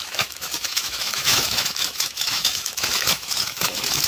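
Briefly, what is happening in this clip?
Thin plastic bags crinkling and crackling in a quick, irregular run as hands untie a knotted grocery bag and pull it open.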